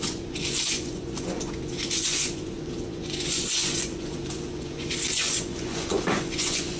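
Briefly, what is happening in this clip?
Papery vegetable skin being peeled and torn off by hand.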